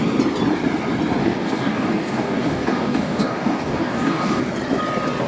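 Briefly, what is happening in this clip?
Hyundai 330 excavator's diesel engine and hydraulics working under load with a larger bucket, with a few sharp clanks.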